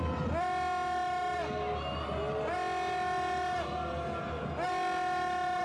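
A horn blown in three long blasts about two seconds apart, each about a second long and bending in pitch slightly as it starts and stops.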